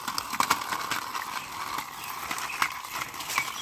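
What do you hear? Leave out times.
Yellow plastic toy motorbike pushed by hand along rough brick and stone, its small plastic wheels rolling and scraping with a run of clicks.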